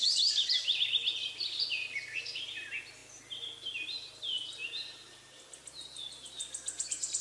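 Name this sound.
birds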